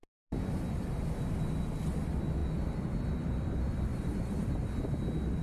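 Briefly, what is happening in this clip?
Steady, loud drone of a tugboat's engines with churning water and wind, heard on deck.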